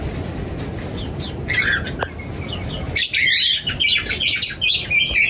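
Cockatiels chirping and squawking, a few calls at first and then many at once from about halfway through, over a low rumbling noise.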